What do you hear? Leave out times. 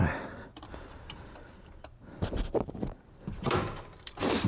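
Metal hand tools working on a furnace's gas pipe fitting: wrench and pliers clinking, knocking and scraping against the pipe at irregular moments as the joint is tightened.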